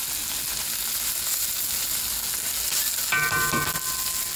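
Diced onion and sausage sizzling steadily in hot fat in a wok as a spatula stirs them, with a short ringing scrape of the spatula against the pan a little over three seconds in.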